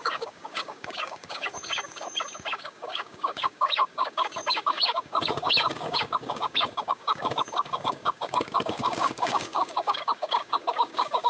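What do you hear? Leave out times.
Chukar partridge calling: fast, continuous runs of short repeated notes that carry on throughout.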